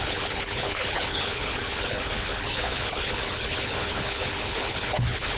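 Steady background of running, trickling water with a faint constant hum, and two soft knocks near the end.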